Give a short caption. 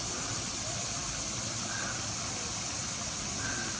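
Night insects singing in a steady, unbroken high-pitched chorus, brought out by the darkness of the total solar eclipse, over a low rumble and faint voices.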